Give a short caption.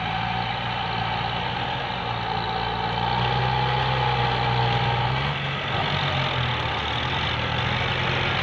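Kubota tractor's diesel engine working under load as it pushes brush and soil with a front blade, its pitch rising and falling with the load. A steady high whine rides over the engine.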